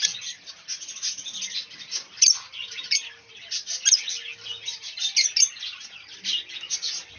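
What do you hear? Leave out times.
Caged lovebirds chirping: a busy chatter of short, high calls, with some sharp, loud chirps standing out now and then.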